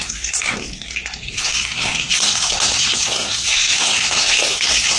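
Brinjal slices shallow-frying in hot oil in a pan, sizzling with a few sharp crackles and pops; the sizzle swells about one and a half seconds in and then runs on steadily.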